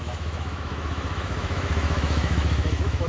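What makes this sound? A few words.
engine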